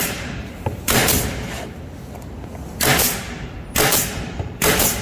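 Pneumatic air tacker (pin nailer) firing pins through a 5 mm plywood panel into a wooden box frame: five shots about a second apart, each a sharp double crack.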